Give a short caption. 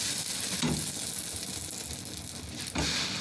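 Butter sizzling as it melts on a hot flat griddle pan, with a steel spoon spreading it across the pan.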